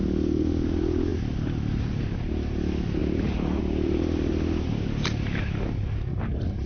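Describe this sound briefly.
2017 Suzuki DR200's single-cylinder four-stroke engine running through an FMF Q4 slip-on exhaust under way on a dirt trail, its note stepping up and down with throttle and gear changes. Occasional sharp clatter and knocks from the bike over the rough ground.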